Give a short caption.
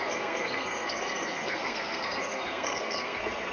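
Steady rush of a fast-flowing flooded river.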